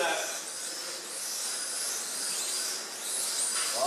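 Small electric motors of Mini-Z radio-controlled cars whining as they run around an indoor track, the pitch rising and falling as they speed up and slow for the corners.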